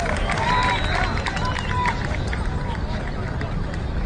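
Lacrosse players on the field shouting short calls to each other, amid scattered sharp clicks, over a steady low background rumble. The shouts and clicks thin out after about two and a half seconds.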